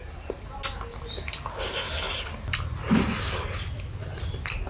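A person chewing a mouthful of fried noodle-and-egg omelette, with a metal spoon clicking and scraping as it scoops more from the plate. A few sharp clicks, the loudest about a second in.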